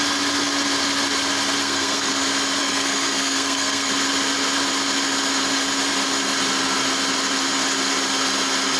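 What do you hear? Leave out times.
Cordless drill running steadily as its bit cuts through the head of a copper rivet set in leather, drilling the rivet head off.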